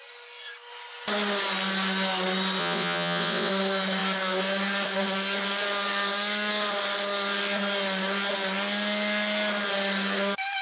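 DeWalt random orbital sander running on the face of a purpleheart board: a steady motor hum with sanding hiss that starts about one and a half seconds in and cuts off suddenly near the end.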